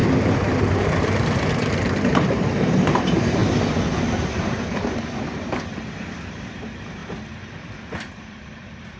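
Class 101 diesel multiple unit moving slowly past at close range: its underfloor diesel engines running and its wheels clicking over rail joints now and then. The sound fades steadily through the second half as it draws away.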